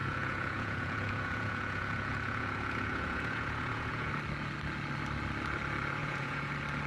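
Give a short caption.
Small single-cylinder Yamaha 150 cc motorcycle engine running at road speed, heard from the rider's seat over a steady rushing noise.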